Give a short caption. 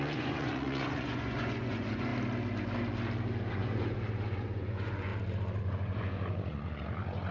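Supermarine Spitfire Mk XVI and Hawker Hurricane Mk IIc flying together, their Merlin V12 piston engines and propellers making a loud, steady drone.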